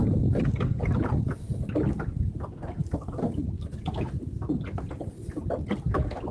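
Water lapping and slapping against a small boat's hull, with light wind on the microphone and irregular small knocks and rustles of handling.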